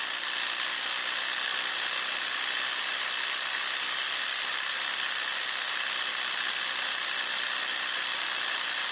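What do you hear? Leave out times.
Transparent two-cylinder opposed micro air engine running on compressed air, at about 1000 rpm: a steady airy hiss of its exhaust with a faint mechanical hum.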